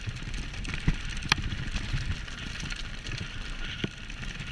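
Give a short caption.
Mountain bike riding fast down a rough dirt and stony trail: the tyres rumble and crunch over the ground while the frame and chain rattle. Sharp knocks come over bumps.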